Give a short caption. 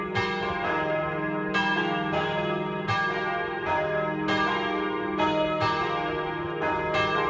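Three large bronze church bells, tuned E-flat, F and G and cast by the Jules Robert foundry of Nancy, ringing together in a continuous peal of overlapping strokes with a long hum between them, rung for mass.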